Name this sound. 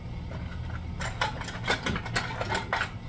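handling noise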